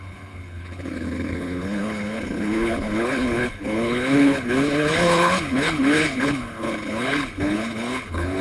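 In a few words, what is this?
dirt bike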